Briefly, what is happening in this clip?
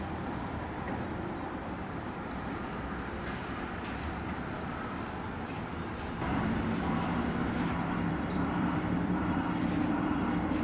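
Heavy diesel machinery running steadily in a continuous engine drone.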